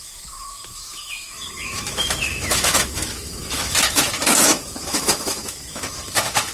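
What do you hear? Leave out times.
Small birds chirping with short calls over a faint outdoor background.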